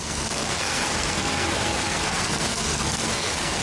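Steady rain falling and spattering on surfaces, a dense even hiss that swells in at the start.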